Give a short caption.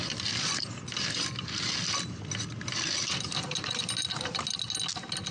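Metal tools working on the fittings of a Harken roller-furler drum: scattered scrapes and clinks.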